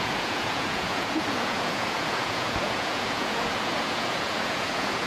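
Steady rush of a waterfall and the water cascading over the rocks below it. One short faint sound comes about a second in.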